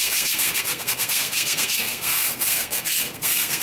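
A bare hand wiping chalk off a blackboard: a run of quick back-and-forth rubbing strokes, several a second, slowing to fewer, longer strokes in the second half.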